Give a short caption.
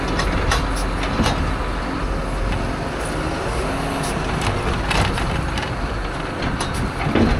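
John Deere loader's diesel engine running and revving up and down as the loader works its bucket.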